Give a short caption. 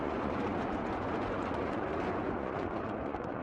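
Truck-mounted multiple rocket launchers firing a salvo: a steady, unbroken rush of rocket launch noise that holds at one level throughout.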